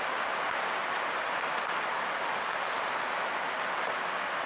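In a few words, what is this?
bubble wrap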